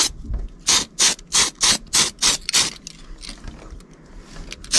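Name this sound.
spray can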